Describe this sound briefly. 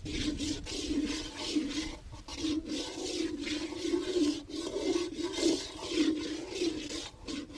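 Steel spatula scraping and stirring sea urchin meat and onion masala around a black iron kadai: repeated rough scraping strokes with brief pauses between them.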